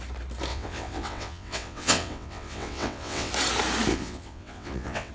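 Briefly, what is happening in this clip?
A cardboard Lego set box handled on a table: light taps, knocks and rustles as its lid and flap are moved.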